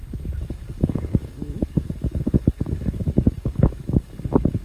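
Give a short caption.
Low rumbling and irregular bumps on a handheld phone microphone carried along a hiking trail, the sound of handling and walking.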